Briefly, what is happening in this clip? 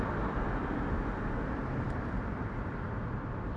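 Steady rushing of wind on an action camera's microphone, with tyre and traffic noise, while riding an e-bike through city streets.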